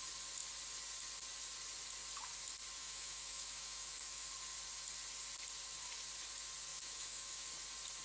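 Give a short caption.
Night-time African bush ambience: a steady hiss with scattered faint clicks.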